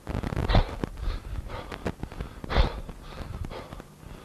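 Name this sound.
breathing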